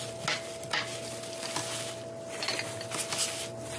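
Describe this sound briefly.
Kitchen knife chopping an onion on a plastic cutting board.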